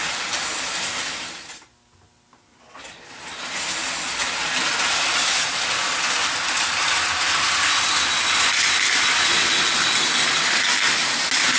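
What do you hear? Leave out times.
American Flyer toy train locomotive running around the track pulling a load of cars: a steady electric-motor whir with wheels rattling on the rails.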